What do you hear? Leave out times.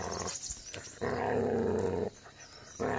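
Tibetan mastiff puppy growling over a chew at a bigger dog beside it.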